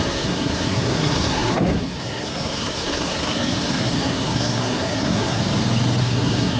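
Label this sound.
car door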